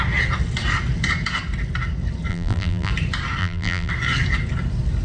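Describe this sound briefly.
A steel spoon stirring and scraping ginger and green chilli paste in hot oil in a nonstick frying pan.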